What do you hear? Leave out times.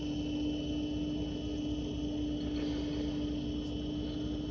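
Steady vehicle hum heard from inside a stationary truck's cab, holding two constant tones, one low and one high, with no change in level.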